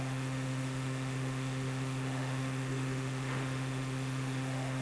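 Steady low electrical hum with an even hiss: the background noise of an old recording, heard in a pause between spoken sentences.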